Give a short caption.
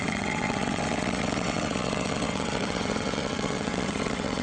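Invatech 915 backpack mosquito mister's 4.7-horsepower engine running steadily at low revs.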